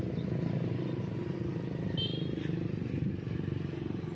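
Motorcycle engine running steadily, with a brief high-pitched chirp about two seconds in.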